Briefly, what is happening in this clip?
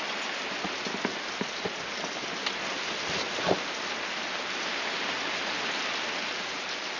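Steady rain falling, with a few sharper drop strikes now and then.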